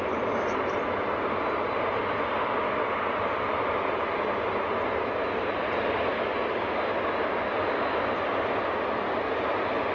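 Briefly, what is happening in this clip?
A Boeing 747-8F freighter's four GEnx turbofan engines running at low taxi power as the jet taxis. A steady jet-engine noise with a thin, high, steady whine on top.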